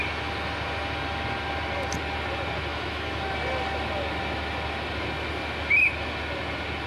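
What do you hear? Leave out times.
Heavy railway machinery's engine running steadily, a constant low drone.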